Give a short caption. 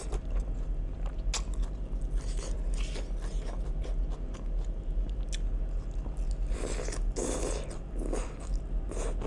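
Close-miked chewing and biting of a pickled raw-vegetable salad of shredded cabbage and lettuce in peanut sauce.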